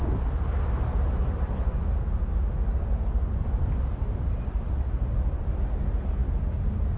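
Steady low rumble of a large cruise ship moving off under way.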